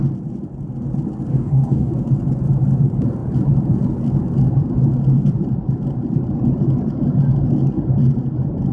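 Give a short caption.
Airliner cabin noise in flight, heard at a window seat: a steady, loud roar of jet engines and rushing air with a low, even hum underneath.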